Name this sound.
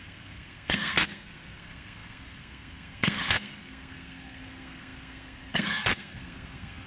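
wire stripping machine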